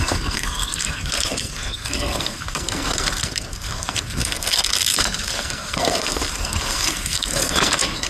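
Dry bamboo twigs and leaves crackling and rustling as a hand pushes through a bamboo thicket to break off young green bamboo side-shoots, with scattered sharp snaps.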